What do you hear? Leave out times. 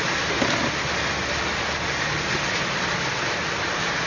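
Heavy rain pouring down steadily, an even rushing hiss.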